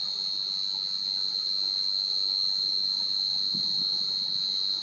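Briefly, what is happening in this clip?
Steady, shrill insect chorus droning without a break.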